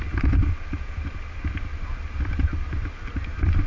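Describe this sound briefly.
Wind buffeting the microphone of a ride-mounted camera, with a constant low rumble and irregular thumps and rattles from riding over cracked, broken pavement.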